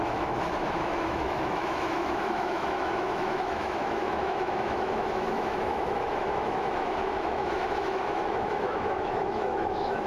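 BART train running through a tunnel, heard from inside the passenger car: steady, unbroken noise from the wheels, rails and car.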